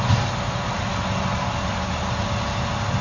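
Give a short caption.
Automated side-loader garbage truck running steadily while its hydraulic arm grabs and lifts a wheeled cart.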